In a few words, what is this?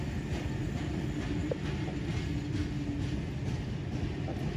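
train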